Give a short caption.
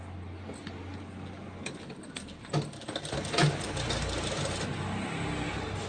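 Straight-stitch sewing machine running as it stitches a lining onto heavy fabric, a steady hum with light clicks.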